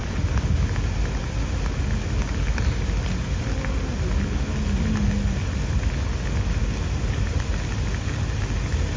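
Steady outdoor background noise: an even hiss over a low rumble, with a few faint ticks and a faint wavering sound in the middle.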